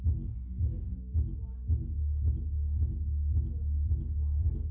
dauphinehof, dauphinestr. 40. 4030 linz
Linz, Austria, 16 January 2015, ~21:00